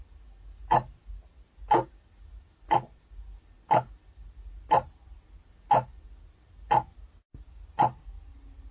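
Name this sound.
clock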